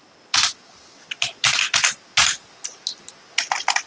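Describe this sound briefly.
Typing on a computer keyboard.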